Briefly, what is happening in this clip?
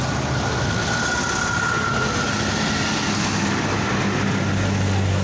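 Buses and cars of a convoy driving past close by, their engines and tyres running.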